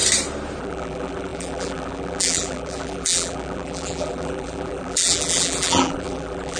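Metal coins clinking and rattling in a few short bursts as they are handled, stacked and dropped, the loudest about three seconds in, with a longer rattle near the end.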